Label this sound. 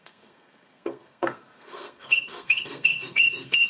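beading tool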